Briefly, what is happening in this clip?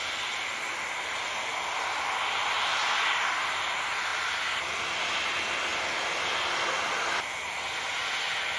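Boeing 737's jet engines running at taxi power: a steady hiss with a high whine through it. The loudness jumps up and down in sudden steps.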